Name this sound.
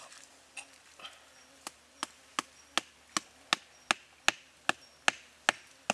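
stake driving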